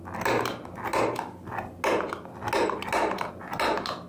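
A series of about seven sharp taps on a wooden clock blank, roughly two-thirds of a second apart, as hole or hour points are struck into the wood by hand.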